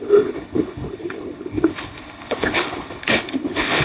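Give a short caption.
Plastic screw-top lid being twisted on a plastic jar, with a plastic bag sheet trapped under it crinkling.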